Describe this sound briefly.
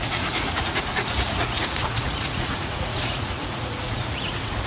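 A dog panting faintly.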